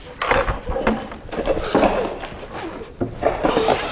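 Handling sounds of a black fabric bag being worked on a wooden table: irregular rustles and knocks, with a sharp knock about two seconds in and another near the end.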